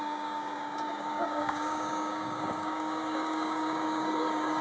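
Electric screwdriver motor running with a steady whine as it turns a threaded rod that slowly drives a chicken coop door open.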